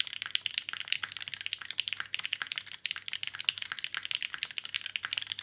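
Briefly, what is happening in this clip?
Geonworks F1-8X mechanical keyboard typed on fast: lubed Cherry MX Black linear switches with heavy springs, on an aluminium plate with no dampening, under GMK doubleshot ABS keycaps, giving a dense stream of key clacks.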